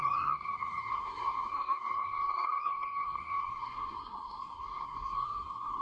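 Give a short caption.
Kitefoil hydrofoil singing: a steady, high whine from the foil cutting through the water, wavering slightly in pitch, over rushing wind on the microphone.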